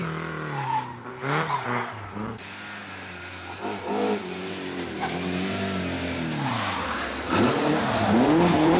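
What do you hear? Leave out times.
Mercedes-Benz 190E rally cars driven hard through hairpin bends, engines revving high and dropping with each gear change as they pass. Several passes follow one another, each ending in an abrupt cut. The last pass is quieter and more distant.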